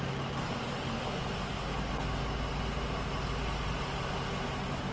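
A vehicle engine idling steadily: an even low hum with a faint hiss over it.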